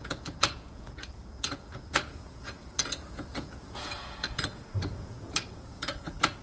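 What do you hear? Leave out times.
A 22 mm spanner is working a stretcher's swivel caster stem loose, giving repeated sharp metallic clicks and ticks as the wrench turns and is reset on the nut.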